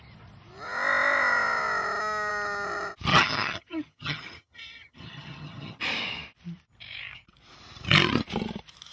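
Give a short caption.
Tiger vocalizing.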